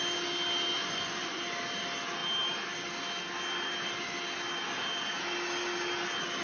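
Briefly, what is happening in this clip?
BLACK+DECKER Dustbuster HHVI315JO42 cordless lithium handheld vacuum running steadily, a constant motor whine over a rush of air, as it sucks popcorn, chip crumbs and dust off carpet.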